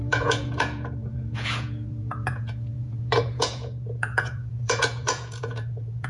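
Hand ratchet wrench tightening thermostat housing bolts: irregular metallic clicks and clinks of the ratchet and socket, often two or three in quick succession.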